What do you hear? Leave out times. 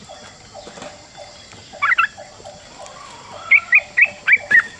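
Male yellow-vented bulbul (trucukan) calling in quick bubbly chirps.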